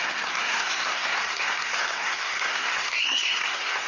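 Audience applauding steadily with dense, fast clapping, and one short high-pitched call rising over it about three seconds in.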